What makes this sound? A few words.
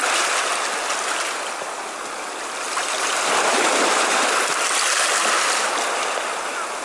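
waves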